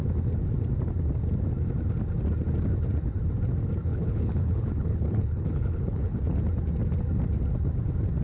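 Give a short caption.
Helicopter-type turboshaft gas turbine engine of a street rail buggy running steadily under way, a constant high turbine whine over a heavy low rumble.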